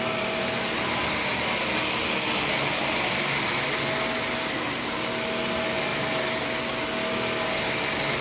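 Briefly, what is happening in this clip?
HART upright vacuum cleaner running on carpet.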